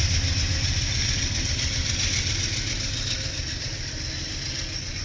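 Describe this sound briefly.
Amtrak passenger train passing close by.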